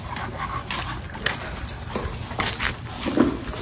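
Several pit bull dogs moving about at close range: faint scuffs and clicks of paws and bodies, with a short whine about three seconds in.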